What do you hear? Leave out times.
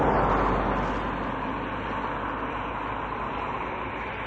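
A road vehicle passing by.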